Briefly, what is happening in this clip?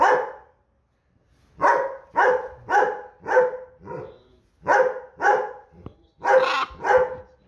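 A German Shepherd barking, about a dozen short, loud barks in quick runs of two or three.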